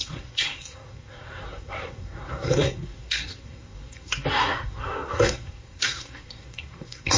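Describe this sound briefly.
A person eating rice and chicken soup with a spoon: quiet chewing and mouth noises, broken by short clicks and a few brief sips.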